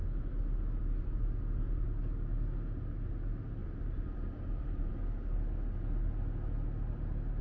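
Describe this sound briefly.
Steady low rumble of background noise inside a large, echoing domed hall, even throughout with no distinct events.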